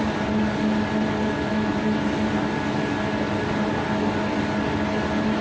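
Steady hum of running industrial machinery, a constant low tone with higher overtones over a mechanical noise bed.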